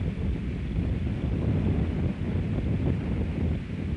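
Wind buffeting the camcorder microphone: a steady, fluttering low rumble with no distinct events.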